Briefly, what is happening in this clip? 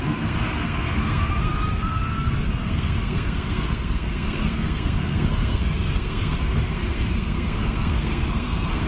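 Saab 2000 turboprop taxiing, its Allison AE2100 engines and six-bladed propellers running with a steady low drone.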